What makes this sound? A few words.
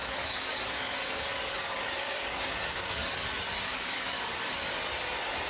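vacuum cleaner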